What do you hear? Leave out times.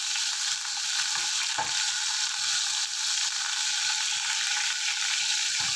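Paneer cubes sizzling in hot oil in a nonstick frying pan.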